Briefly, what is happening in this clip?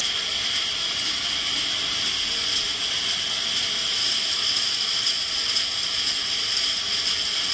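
Band sawmill blade cutting lengthwise through a teak log: a steady, high-pitched squealing whine over the running saw.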